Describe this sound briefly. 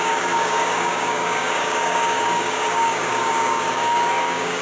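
Handheld rotary sander with a foam sanding pad running steadily against a surfboard's glassed deck, a constant high motor whine over a loud hiss.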